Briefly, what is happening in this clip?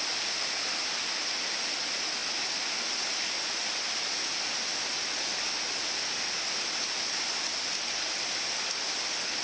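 Small waterfall pouring over a rock ledge into a pool: a steady, unbroken rush of falling water.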